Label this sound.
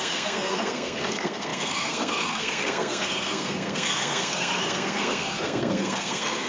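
RC truck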